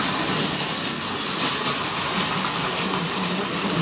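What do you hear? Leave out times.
Plarail battery-powered toy Shinkansen trains running on plastic track.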